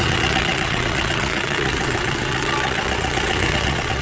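Off-road jeep's engine running as it drives along a rough, muddy dirt track, the engine note easing briefly in the middle.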